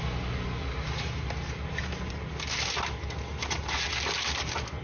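Small cardboard LED bulb boxes being handled, picked up and set down on a table: irregular scraping and rustling with a few light knocks, over a steady low hum.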